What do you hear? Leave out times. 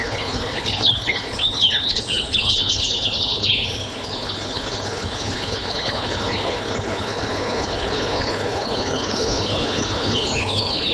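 Forest birds chirping and singing over a steady hiss of wind through the trees.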